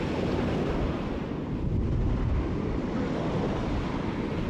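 Small waves breaking and washing up a sandy beach, with gusty wind rumbling on the microphone.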